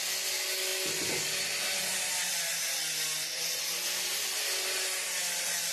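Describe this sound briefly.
Handheld angle grinder with a sanding disc running against a wooden window frame, its motor pitch wavering as it is pressed into the wood and eased off.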